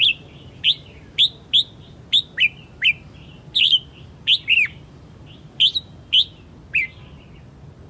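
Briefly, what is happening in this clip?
Red-whiskered bulbul calling in quick runs of short, sharp, downward-slurred chirps, the flock call of the bird.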